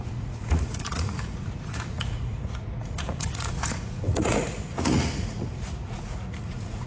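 A car door being unlatched and swung open on a 1983 BMW E23 733i: a sharp latch clack about four seconds in and a second clunk half a second later, with a few lighter clicks and knocks around them.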